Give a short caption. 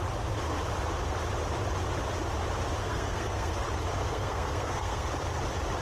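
Stream water spilling over a low temporary weir of logs and sandbags: a steady, unbroken rush of white water.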